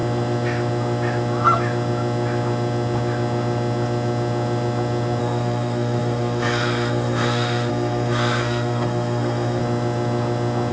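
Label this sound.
hum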